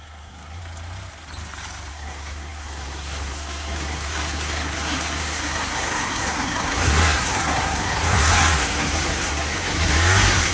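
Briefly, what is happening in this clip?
Mitsubishi Pajero's engine running low as the SUV reverses a boat trailer through deep mud.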